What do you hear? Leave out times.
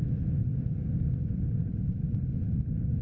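Wind rushing over the microphone of a camera mounted on a hang glider in flight.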